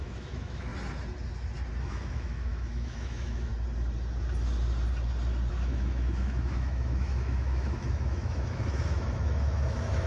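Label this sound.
freight train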